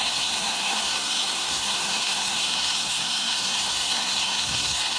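Water-cooled diamond wall saw cutting into a steel-reinforced concrete foundation: a loud, steady grinding hiss that holds even throughout.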